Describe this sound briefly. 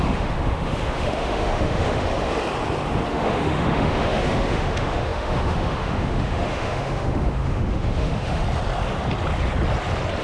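Wind buffeting the microphone over the steady wash of waves against a rock jetty.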